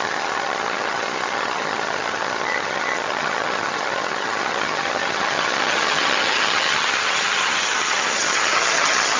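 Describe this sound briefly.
Steady rain falling on wet pavement, mixed with a vehicle's engine and tyre hiss.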